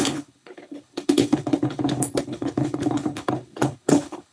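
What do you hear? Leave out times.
Hand screwdriver turning screws into the plastic housing of a Makita 6317D cordless drill: rapid clicking and scraping in two longer stretches, with a few sharp knocks as the drill body is handled.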